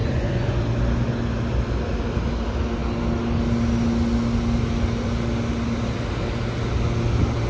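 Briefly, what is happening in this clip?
CPTM Series 8500 electric multiple unit standing still, its onboard equipment humming steadily.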